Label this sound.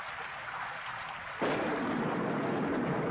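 thunderstorm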